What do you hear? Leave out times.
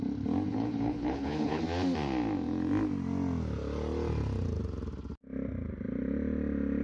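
A Bajaj Pulsar RS200's single-cylinder engine, fitted with a loud aftermarket exhaust, revving up and down again and again while it is ridden.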